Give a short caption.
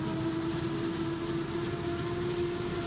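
Claas Jaguar 940 forage harvester chopping maize under load: a loud, steady mechanical whine with several overtones over the engine's rumble.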